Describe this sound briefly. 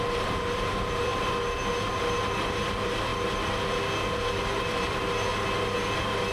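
Daimler Ferret Scout Car Mk.1/2 driving at steady road speed, its Rolls-Royce B60 straight-six petrol engine running under load with a steady whine over a deep rumble.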